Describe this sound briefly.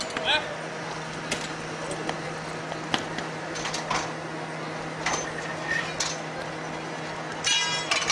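Metal parts and tools clinking and knocking at an irregular pace while a 1951 Jeep is bolted together by hand.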